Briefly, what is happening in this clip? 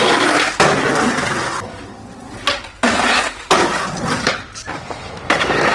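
Skateboard wheels rolling on concrete, broken by many sharp clacks of boards popping and landing.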